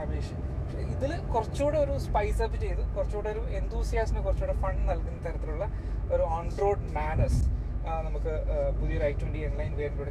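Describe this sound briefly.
A man talking inside the cabin of a moving Hyundai i20 N Line, over a steady low engine and road drone.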